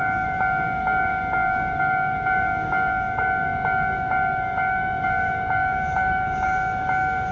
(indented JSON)
{
  "title": "Changshun St., Changhua City - in the railroad crossing",
  "date": "2017-02-15 14:56:00",
  "description": "On the railroad crossing, The train runs through, Traffic sound\nZoom H2n MS+XY",
  "latitude": "24.09",
  "longitude": "120.55",
  "altitude": "24",
  "timezone": "Asia/Taipei"
}